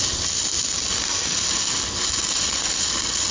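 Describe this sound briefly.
Arc welding on steel: the arc crackles and sizzles in uneven spells, with a few short breaks where the arc stops and restarts.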